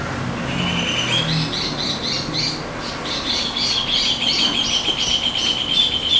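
A bird singing: a run of quick, high repeated chirps, about four a second, starting about half a second in and running into a steady high trill from about two and a half seconds in.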